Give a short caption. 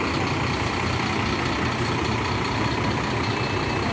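Diesel engine of a double-decker coach bus running as it pulls away along a city street.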